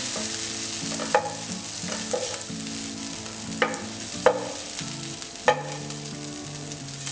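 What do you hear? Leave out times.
Chicken pieces sizzling in a nonstick frying pan while a wooden spatula scrapes and stirs them to scoop them out, with about five sharp knocks of the spatula against the pan.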